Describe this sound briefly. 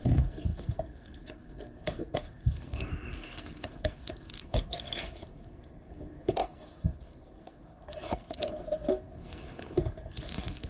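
Irregular clicks, taps and knocks of a Subaru engine control module's case being handled and opened on a workbench.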